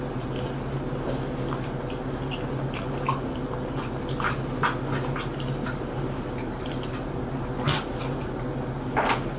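Close-up chewing and biting of crispy fried pork chop: soft, scattered crunches and mouth clicks, with two sharper crunches near the end. A steady low hum runs underneath.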